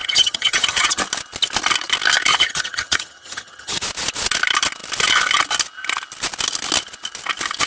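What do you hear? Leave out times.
Carpentry work: dense clattering, knocking and scraping of boards and hand tools.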